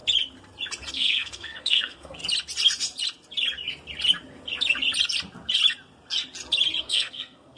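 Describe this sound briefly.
A flock of budgerigars chirping and chattering in rapid, overlapping calls.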